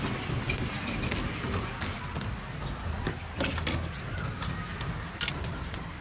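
Mushrooms tipped from a plastic basket onto a stainless steel tray and spread by hand, making light irregular taps and clicks on the metal, over a low steady rumble.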